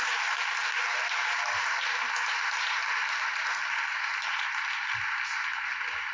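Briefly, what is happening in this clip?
Audience applauding, a dense patter of many hands clapping that slowly dies down.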